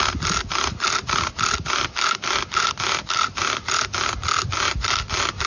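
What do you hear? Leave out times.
Bow drill running.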